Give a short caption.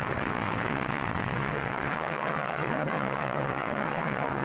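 Engine noise of an SM-62 Snark cruise missile climbing away after launch.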